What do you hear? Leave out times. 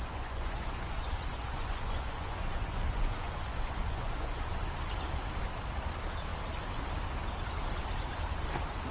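Steady rushing of a fast-flowing river, swollen and pushing through after heavy rain, over a constant low rumble.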